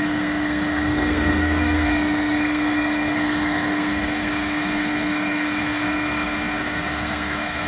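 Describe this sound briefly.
Alfa CNC woodworking machine running: the spindle makes a steady whine over the rush of its dust extraction as the head machines a long wooden beam.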